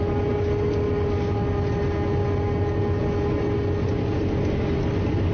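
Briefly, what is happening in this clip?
Self-propelled forage harvester running steadily while chopping standing corn, heard from inside its cab.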